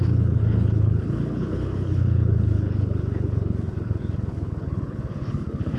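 Motorcycle engine running at low speed during a slow U-turn: a low steady hum that swells twice, with even firing pulses heard through the second half.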